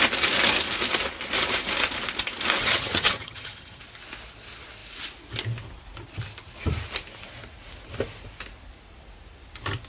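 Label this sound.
plastic bag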